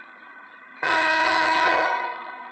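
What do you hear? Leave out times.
GE B23-7 diesel locomotive horn sounding for a grade crossing as the train approaches.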